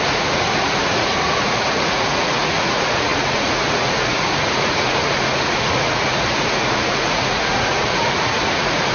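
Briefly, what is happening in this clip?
Steady, even rushing hiss at a constant level, with no shuttle hits or voices standing out above it.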